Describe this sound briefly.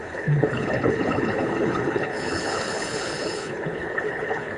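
Scuba diver breathing through a regulator underwater.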